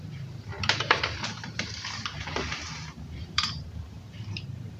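A kitten's claws scrabbling and clicking on a hard tiled floor as it plays: a quick run of clicks and scratches for about two seconds, then two single clicks.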